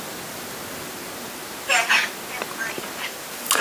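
A child's voice, faint and thin, coming through a smartphone's speaker over a video call: a brief spoken answer about two seconds in, with near silence around it.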